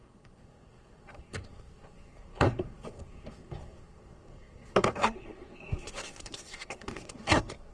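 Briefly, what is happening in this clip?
Stainless steel camping cook-set pieces clinking and scraping as a nested kit is unscrewed and taken apart.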